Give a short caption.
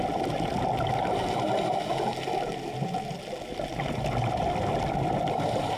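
Scuba regulator breathing heard underwater.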